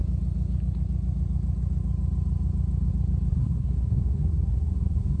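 Subaru Impreza 2.5RS's 2.5-litre flat-four boxer engine idling steadily, heard at the tailpipe of its Hayward & Scott aftermarket exhaust: a loud, low, evenly pulsing exhaust note.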